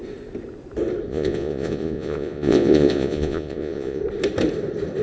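Indoor airsoft game: after a short lull, a handful of irregular sharp clicks and taps sound over a steady low hum.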